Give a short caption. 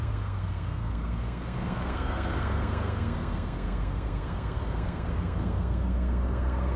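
Road traffic on a city street.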